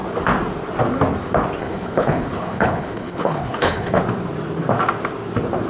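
Sharp, irregular clicks and knocks, roughly two a second: steel-tipped darts thudding into a bristle dartboard, mixed with other small knocks in the room.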